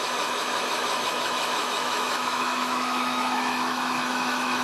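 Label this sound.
heat gun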